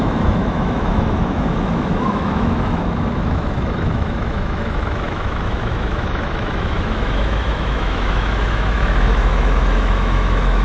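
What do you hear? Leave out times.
A car driving along a city street.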